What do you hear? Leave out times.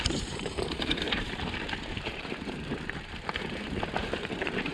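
Mountain bike riding down a rough dirt forest trail: tyres crunching over stones, roots and dry twigs, with many sharp knocks and rattles from the bike as it hits the bumps.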